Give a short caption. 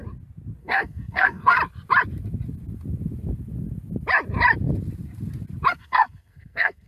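A puppy barking at a snake: about a dozen short, high yaps in quick clusters, over a low rumbling background noise.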